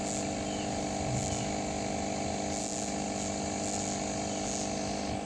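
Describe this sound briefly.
A steady low mechanical hum.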